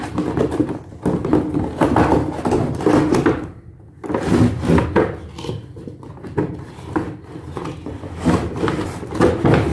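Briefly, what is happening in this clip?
Cardboard packaging being handled.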